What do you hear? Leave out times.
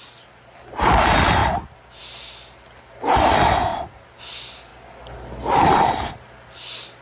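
A man breathing hard close to the microphone while doing push-ups.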